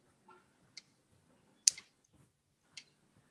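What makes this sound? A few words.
ticking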